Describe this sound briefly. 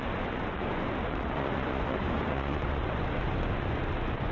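Onboard audio from an E-flite UMX F-27 micro flying wing in flight.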